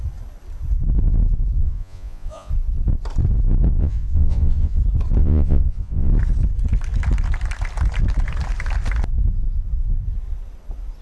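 A tennis point on a clay court: racket strikes on the ball, heard over a loud, fluctuating low rumble on the microphone that swells about half a second in and eases off near the end.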